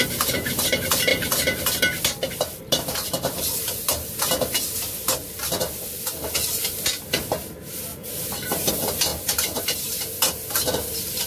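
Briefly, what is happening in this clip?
Chicken fried rice stir-frying in a wok: sizzling, with a metal ladle and spatula scraping and clanking against the pan many times over.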